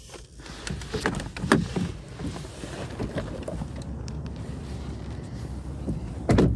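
People getting up and moving off: handling and shuffling noises with scattered knocks and a louder thump about six and a half seconds in, over a steady rushing noise.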